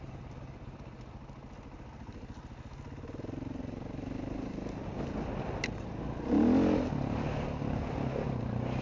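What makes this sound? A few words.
dirt bike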